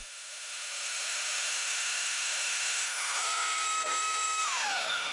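Plunge-cut track saw running along its guide rail, cutting through a plywood sheet with a steady high whine. Near the end the motor is switched off and the whine falls in pitch as the blade winds down.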